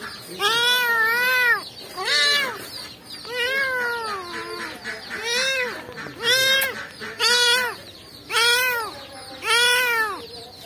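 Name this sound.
kitten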